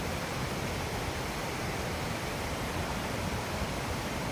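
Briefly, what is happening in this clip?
Steady rushing roar of a monsoon waterfall, an even wash of water noise with no pauses.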